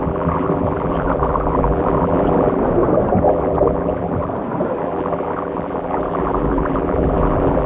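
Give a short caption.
Underwater ambience of a shallow coral reef: a continuous gurgling wash of moving water with a low rumble that comes and goes.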